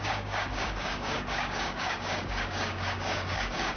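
Metal body file scraped back and forth across a VW Beetle's sheet-steel body panel in quick, even strokes, about five a second. It is file-marking: the file skims the high metal and leaves the sunken, dented spots unmarked so they can be found and worked out.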